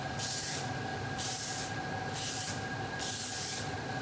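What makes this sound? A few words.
sandpaper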